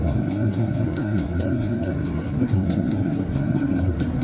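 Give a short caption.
Chinese diesel air heater running steadily.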